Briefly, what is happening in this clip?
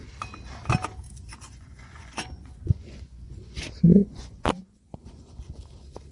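Hand tools and metal parts handled under the car: scattered light clicks and clinks, as when the oil filter housing removal tool is readied and fitted.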